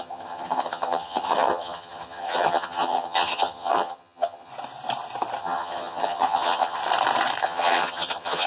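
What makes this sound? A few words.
packaging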